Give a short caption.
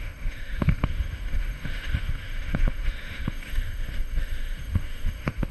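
Mountain bike riding fast over dirt singletrack: a steady rush of tyres and wind, with the bike knocking and rattling over bumps.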